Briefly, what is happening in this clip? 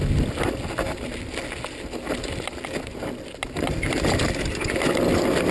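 Mountain bike descending a dry dirt trail: knobby 26x2.5 Continental Mountain King tyres rolling over dirt and small rocks, with many clicks and rattles from the Norco Storm hardtail and wind buffeting the microphone. The noise swells and eases several times.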